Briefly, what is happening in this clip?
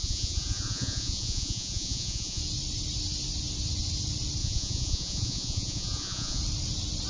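A dense chorus of cicadas buzzing steadily and high-pitched.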